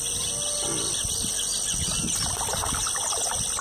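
Steady high-pitched chirring of insects such as crickets, with a few faint bird calls. Partway through there is a light splash as a small tilapia is let go back into the water.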